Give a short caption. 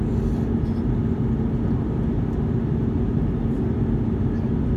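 Steady cabin noise inside an Airbus A319 in flight: the drone of its IAE V2500 turbofan engines and the rush of air past the fuselage, with a steady low hum.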